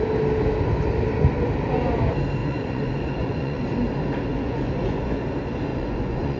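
A train running along the platform with a steady rumble. A thin high whine joins in about two seconds in.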